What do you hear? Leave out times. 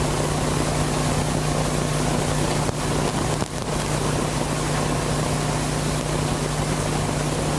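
Steady, loud static hiss with a constant low electrical hum, from the microphone or sound-system feed.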